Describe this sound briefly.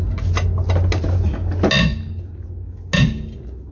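Steel wrench and socket on a car's wheel nut: low handling and scraping.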